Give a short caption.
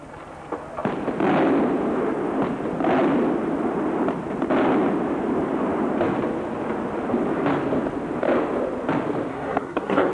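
Aerial firework shells bursting in quick, overlapping succession, a near-continuous run of bangs.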